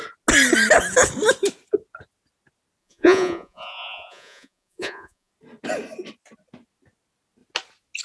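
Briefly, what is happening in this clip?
Two men's stifled laughter and exasperated sighs in short bursts.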